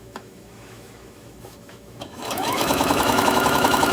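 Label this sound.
sewing machine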